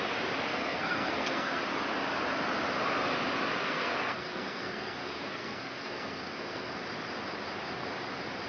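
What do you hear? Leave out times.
Outdoor waterside ambience.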